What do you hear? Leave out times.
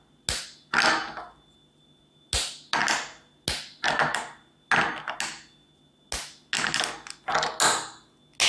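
Squares of dark chocolate being snapped off a bar by hand over a bowl.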